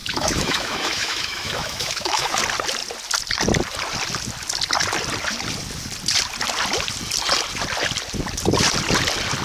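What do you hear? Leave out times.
Sea kayak being paddled through calm water: the paddle blades dipping and splashing in irregular strokes, with water dripping and the hull swishing along.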